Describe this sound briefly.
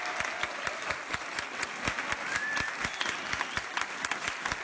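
Audience applauding: many hands clapping steadily, dense and irregular.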